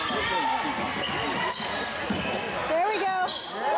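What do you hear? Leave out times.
A basketball bouncing on a hardwood gym floor under many voices from the crowd, all ringing in a large gym.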